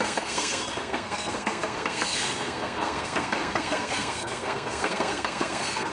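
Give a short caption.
Covered hopper cars of a long freight train rolling past: a steady rumble of steel wheels on rail with repeated clicks and clanks as the wheels run over the rail joints.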